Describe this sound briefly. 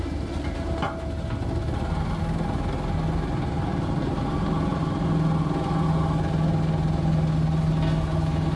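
Heavy truck engine running close by with a steady low drone.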